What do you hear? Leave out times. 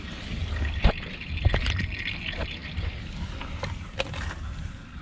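Sharp clicks and knocks of tools and parts being handled.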